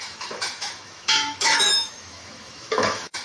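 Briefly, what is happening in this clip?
A spatula scraping and knocking against a stainless-steel pot as soaked dal is stirred and roasted, in scattered strokes.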